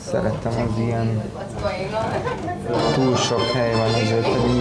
Budapest, Palotanegyed, Magyarország - Prága kávézó
Baross u., Hungary, 19 April